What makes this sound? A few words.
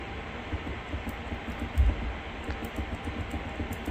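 computer clicks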